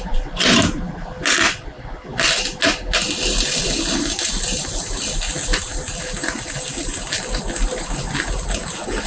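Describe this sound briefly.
Stick-welding arc from a HUKAN HK 200 mini inverter welder on thick steel.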